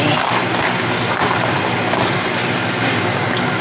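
Kitchen stovetop sounds from a stainless steel pot of soup heaped with water spinach: a few light taps and clicks in the first second and a half, over a steady low hum.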